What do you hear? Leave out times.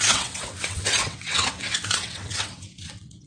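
Dogs crunching and chewing hard, crisp pieces of pork crackling.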